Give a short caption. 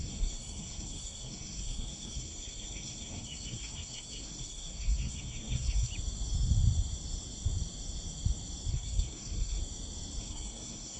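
Steady chorus of crickets trilling in several shrill layers.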